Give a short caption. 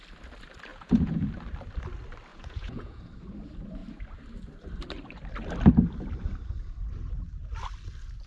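Canoe paddle strokes.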